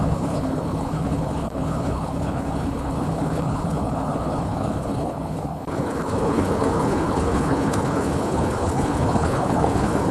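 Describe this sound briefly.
Brantly B-2B helicopter's four-cylinder Lycoming piston engine and rotor running steadily in flight, heard from the ground.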